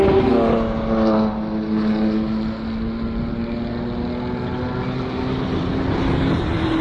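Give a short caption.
BMW GT3 race cars passing at speed one after another, engines pulling up through the gears with quick shifts, the pitch dropping as each one goes by.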